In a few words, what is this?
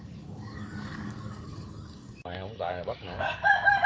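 rooster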